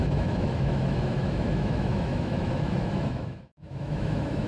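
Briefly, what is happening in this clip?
Steady running noise of the ET2M electric multiple unit under way, heard from inside the car: wheels rumbling on the rails with a constant electrical hum.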